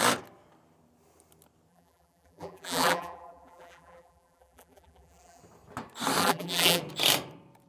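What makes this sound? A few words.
hose spray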